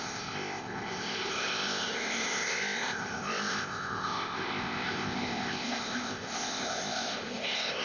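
Nitro RC car's small glow-fuel two-stroke engine buzzing at high revs, its pitch rising and falling as the throttle opens and closes. It is loudest near the end.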